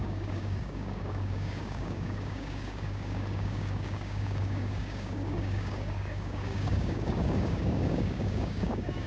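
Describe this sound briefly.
Dragon boat crew paddling: paddle blades splashing and water rushing past the hull, with wind buffeting the microphone and a steady low hum.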